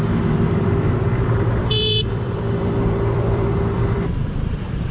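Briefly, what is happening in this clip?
Motorcycle engine running under a rider, with wind and road noise.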